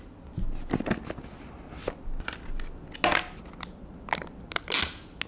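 Small white cardboard product box being opened by hand: packaging crinkling and crackling, with a scatter of sharp clicks and two longer rustling swishes, about a third of the way in and again near the end.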